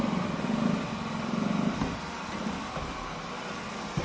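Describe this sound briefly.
Robot vacuum cleaner running, a steady whirring hum from its fan and brushes as it moves.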